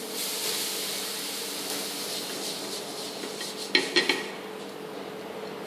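Water sprinkled on a hot non-stick dosa tawa sizzling steadily, fading near the end. About four seconds in come a few quick clinks and knocks as the pan is wiped with a cloth.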